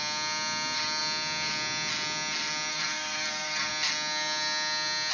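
Andis electric foil shaver buzzing steadily as it is run over closely faded hair behind the ear, blending out clipper lines. There are a couple of brief spikes in the sound about four and five seconds in.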